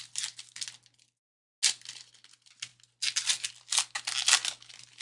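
Trading card pack wrapper being torn open and crinkled by hand, in crisp rustling spells: one at the start, a short burst about one and a half seconds in, and a longer, louder one from about two and a half seconds in.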